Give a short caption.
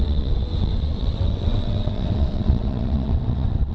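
Motorcycle riding at moderate road speed: heavy wind rush on the microphone over a steady engine drone, with a fainter engine note that rises and falls in pitch.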